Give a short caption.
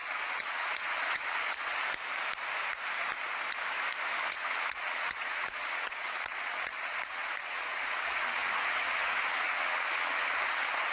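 Large audience in a hall applauding steadily.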